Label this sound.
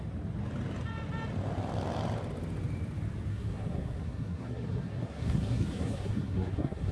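motorcycle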